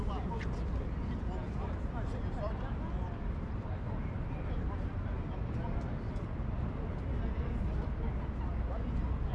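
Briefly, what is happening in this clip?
City street ambience: a steady low rumble of traffic with scattered, indistinct voices of passers-by.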